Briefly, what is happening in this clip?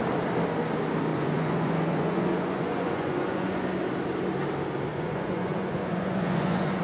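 Combine harvester machinery running: a steady rushing noise with a low engine hum that wavers in pitch.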